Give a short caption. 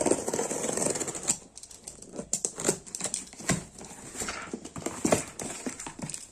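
Cardboard parcel being unpacked by hand: a box cutter slitting the packing tape and the cardboard flaps being pulled open, with scattered knocks and scrapes.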